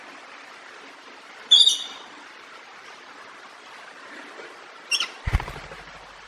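Short high-pitched animal squeaks over a faint steady outdoor hiss: one about two seconds in, then two more just after five seconds, followed closely by a lower, rougher call.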